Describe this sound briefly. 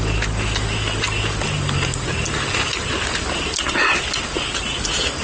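Close-up eating sounds: scattered crisp clicks and smacks of chewing and mouth noise.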